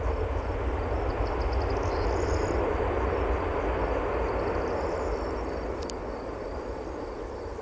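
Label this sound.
jet engine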